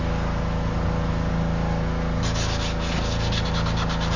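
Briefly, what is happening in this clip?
Hand sanding of the International Harvester C123's cast-iron cylinder head gasket face with 220-grit sandpaper and brake cleaner.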